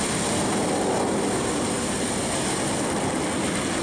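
Aircraft flying over the city: a loud, steady rumble.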